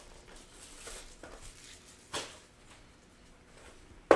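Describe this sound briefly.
Hands opening a cardboard trading-card box.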